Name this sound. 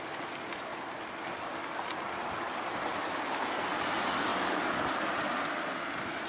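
wind noise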